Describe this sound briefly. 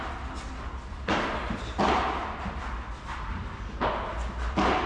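Padel rally.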